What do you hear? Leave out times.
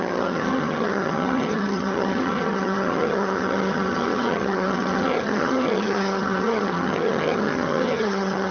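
USF2000 open-wheel race cars running at speed in a line, their engines passing one after another.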